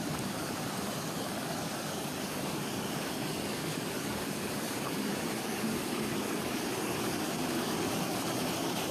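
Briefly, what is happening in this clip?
Waterfall.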